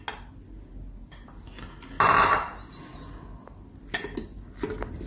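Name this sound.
dishes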